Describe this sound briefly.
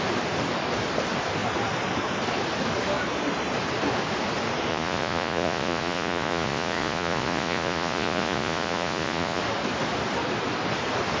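Steady rushing water, an even unbroken roar without pauses or distinct splashes.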